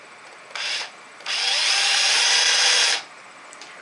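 Cordless drill drilling a small hole into the body of a clarinet for a thumb rest screw. There is a short burst of about a third of a second, then a longer steady run of about a second and a half that stops abruptly.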